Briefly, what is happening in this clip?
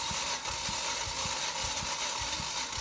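Volvo B5244S 2.4 inline-five engine cranked over on its starter motor during a compression test of the third cylinder. It is a steady whirring with a rapid, even pulse, starting abruptly. This cylinder reads about 10 kg/cm² on the gauge.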